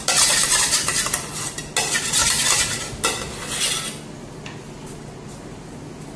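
Butter being rubbed around the inside of a 6-inch metal cake tin to grease it: bursts of scraping and rubbing against the metal with small knocks of the tin, stopping about four seconds in.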